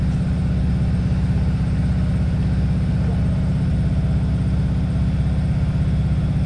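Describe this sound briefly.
Class 156 Super Sprinter diesel multiple unit running under way, heard inside the passenger saloon: a steady low drone from its underfloor Cummins diesel engine.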